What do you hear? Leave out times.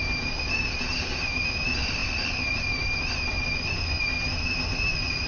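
Stovetop whistling kettle whistling at the boil: one steady high whistle that wavers slightly in pitch, with a low rumble beneath.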